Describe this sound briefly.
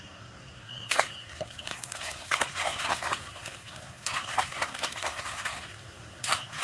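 A steady, pulsing chirr of night insects.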